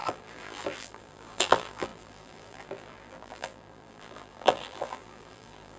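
Glossy magazines being laid down and slid against each other on a wooden tabletop: scattered light taps and paper slides. The two loudest taps come about two seconds in and again near five seconds.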